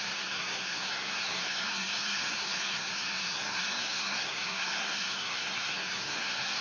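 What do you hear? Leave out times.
Steam locomotives standing with steam escaping in a loud, steady hiss that carries on without a break.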